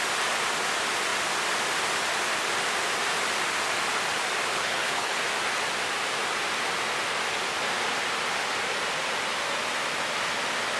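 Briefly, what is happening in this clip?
Steady, unbroken rush of a powerful 21-metre waterfall crashing down over rock.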